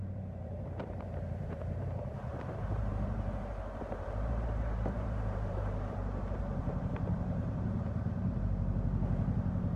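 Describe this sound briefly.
Dodge Ram 1500 V8 heard through a 3-inch cat-back exhaust with an X-pipe and twin round-body mufflers, running with a steady low rumble.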